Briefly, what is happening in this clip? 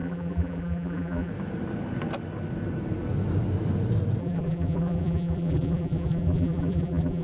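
Jet airliner's engines heard from inside the cabin during the takeoff roll.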